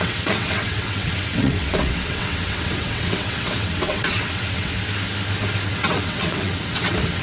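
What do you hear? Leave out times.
Beef, onion and bell pepper sizzling in a frying pan while being stir-fried with a spatula.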